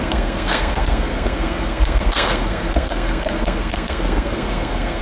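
Computer keyboard keystrokes: scattered clicks, a pair about a second in and a quick run of about six keystrokes about three seconds in, as values are typed into a form field.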